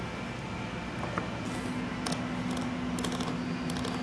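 Scattered light metallic clicks and taps from a hand grease gun and steel angular contact bearings being handled while grease is applied, over a steady background hum.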